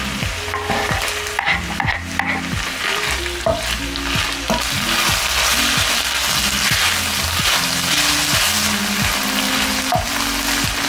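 Minced beef and sliced onions sizzling in a frying pan as they are stirred, with sharp scrapes and taps against the pan, most of them in the first few seconds. The sizzle grows louder near the middle.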